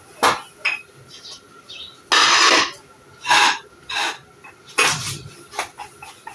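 A rolling pin knocking and rolling on a chakla board in short, irregular strokes, with a louder clatter about two and a half seconds in and a run of light taps near the end.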